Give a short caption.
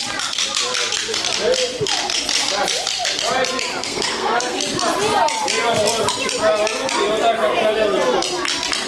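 Wooden folk percussion, mainly wooden spoons and a wooden ratchet (treshchotka), clattered by children in a rapid, uneven stream of clicks. Voices talk over the clatter throughout.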